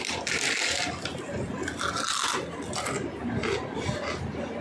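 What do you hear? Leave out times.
Chips being crunched and chewed close to the microphone.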